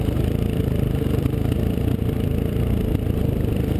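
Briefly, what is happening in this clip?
Honda XR400 dirt bike's single-cylinder four-stroke engine running under way.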